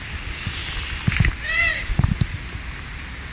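A domestic cat gives one short, faint meow about one and a half seconds in, its pitch rising then falling, amid a few soft low thumps.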